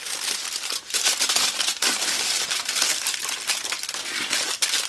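Aluminum foil crinkling and crackling as hands crumple and press it into a deep bowl inside a plastic tub, a steady run of many small sharp crinkles.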